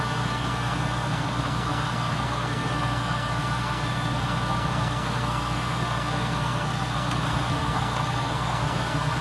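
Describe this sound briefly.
Diesel engine of a Kubota combine harvester running steadily.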